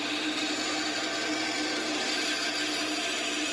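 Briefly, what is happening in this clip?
Bandsaw running steadily, its blade cutting through soft plastic sheet as the work is fed along a pattern.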